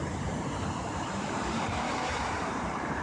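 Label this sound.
traffic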